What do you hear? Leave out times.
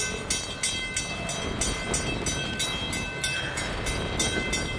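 Rumble of a distant approaching train, slowly building in loudness, with a few faint steady high tones throughout.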